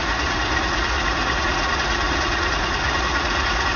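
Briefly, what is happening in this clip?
A four-head VHS VCR rewinding a tape: the transport motor and spinning reels make a steady whir with a few thin, constant tones.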